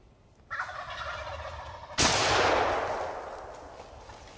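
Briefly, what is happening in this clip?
A turkey gobbling.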